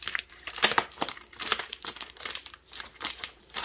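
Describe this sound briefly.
Plastic wrapping and mesh netting on a frozen turkey crinkling and tearing as it is cut open with scissors and pulled at: a rapid, irregular run of crackles.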